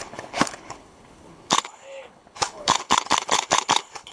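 Airsoft rifle firing: three single shots about half a second to a second apart, then a quick string of about ten shots.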